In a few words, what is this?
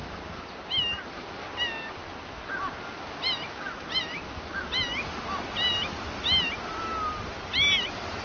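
animal call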